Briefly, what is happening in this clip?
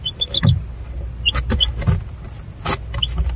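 A chick giving short, soft high peeps in small clusters, with scattered sharp clicks or taps.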